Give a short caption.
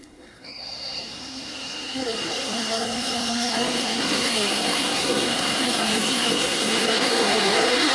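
12-volt cordless drill driving a screw into the underside of a desk.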